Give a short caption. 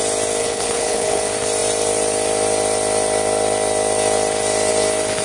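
Air-powered schutz-type spray gun spraying bedliner in a steady hiss, with an air compressor humming underneath.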